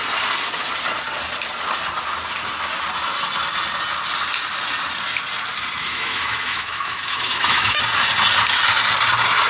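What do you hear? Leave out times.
Prewar Marx clockwork windup toy train running on tin track.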